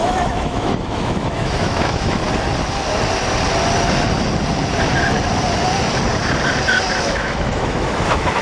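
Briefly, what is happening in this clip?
Electric drift karts sliding on asphalt: tyres squealing in wavering tones over heavy road and wind rush on the onboard microphone.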